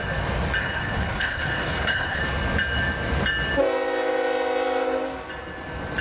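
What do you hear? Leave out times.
CSX diesel freight locomotive sounding its air horn in four long blasts over the engine's rumble as it approaches and passes.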